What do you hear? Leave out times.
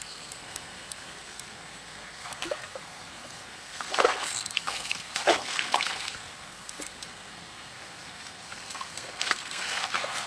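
A hooked trout thrashing and splashing at the water's surface in two bouts.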